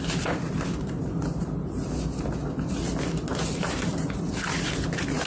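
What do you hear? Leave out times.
Paper pages and fabric flaps of a handmade junk journal being turned by hand: soft, irregular rustles and swishes, over a faint steady low hum.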